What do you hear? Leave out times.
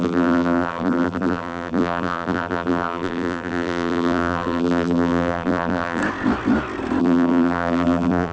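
Yamaha YZ250 two-stroke single-cylinder dirt bike engine, ridden on a tight trail, its revs rising and falling over and over with the throttle.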